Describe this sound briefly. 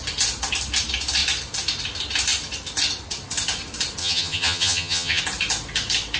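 Mustard seeds popping and crackling in hot coconut oil in a clay pot: a dense, irregular run of sharp little pops. This is the tempering stage, the sign that the oil and the clay pot are now well heated.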